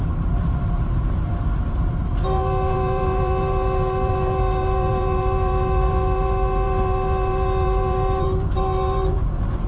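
Diesel locomotive's air horn heard from inside the cab: one long blast of about six seconds sounding several notes at once, then a short second blast, over the steady rumble of the engine and the running train.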